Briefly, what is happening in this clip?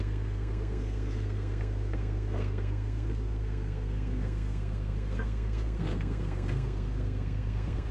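Compact excavator's diesel engine running steadily while water rushes through the breach in the beaver dam. A few sharp knocks come from the bucket working the dam.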